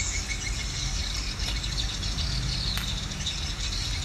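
Outdoor background: a steady, high-pitched insect drone over a low rumble.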